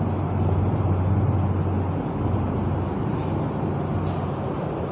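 Steady background room noise: an even hiss with a low hum that drops away about two seconds in.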